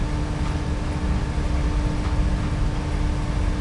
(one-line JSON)
{"title": "Stau/Hunte, Oldenburg - animal food factory", "date": "2016-09-14 10:40:00", "description": "Oldenburg, at the river Hunte, large animal food factory drone\n(Sony PCM D50, DPA4060)", "latitude": "53.14", "longitude": "8.24", "altitude": "2", "timezone": "Europe/Berlin"}